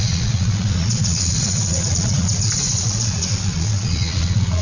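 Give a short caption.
Outdoor forest ambience: a steady low rumble under two rapid, high-pitched buzzing trills.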